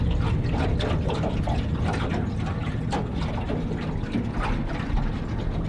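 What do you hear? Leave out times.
Water splashing and slapping against the hull of a small motorboat moving slowly through choppy water, in quick irregular splashes over a steady low rumble.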